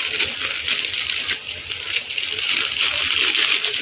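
Thin plastic courier pouch crinkling and rustling as it is handled and opened, a steady dense crackle of plastic.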